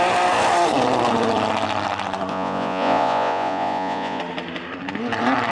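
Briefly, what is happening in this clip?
A turbocharged BMW E30 drift car's engine revving up and down over and over as it drifts, with tyres squealing and skidding.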